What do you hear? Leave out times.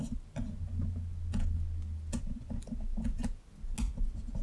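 Fingers handling and pressing small wooden popsicle-stick shingles on a model roof.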